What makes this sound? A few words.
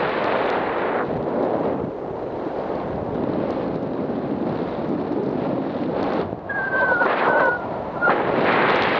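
wind noise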